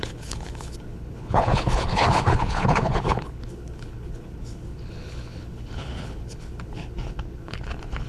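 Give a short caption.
Hands crushing crumbly reformed gym chalk and powder: dry crunching and crumbling in several bursts, with small crackles between them.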